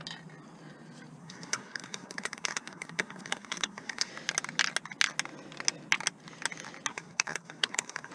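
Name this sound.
spray paint can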